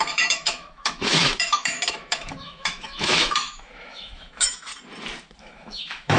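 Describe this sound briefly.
Rapid metal clinking and clanking of hand tools on the steel fittings of a tractor-mounted log-splitting cone and its linkage as it is bolted on.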